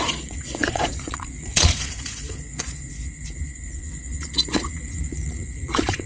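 A hand digging in a hole in dry, cracked mud, scraping and pulling out clods of earth: soft scattered scrapes and crumbling, with one sharp knock about one and a half seconds in.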